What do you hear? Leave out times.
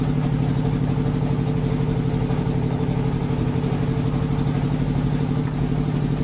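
Sawmill band saw cutting through a large wooden slab, a dense steady hiss of blade in wood over the machine's drone.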